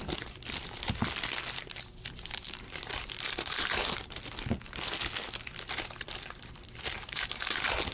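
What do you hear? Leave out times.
Foil wrappers of Upper Deck hockey card packs being crinkled and torn open by hand: an irregular run of crackling rustles.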